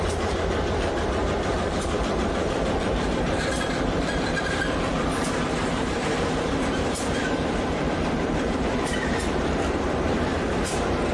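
Diesel-electric locomotives, tagged as EMD SD38s, rolling slowly past at close range with the engine running in a steady low hum. Wheels click over rail joints about every two seconds, with a faint wheel squeal.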